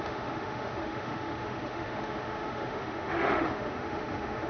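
Vanguard CW61 40" x 80" lathe running, with a steady hum of several held tones from its drive and gearbox. About three and a half seconds in, a short louder rasp lasting about half a second comes as a gearbox lever on the headstock is worked.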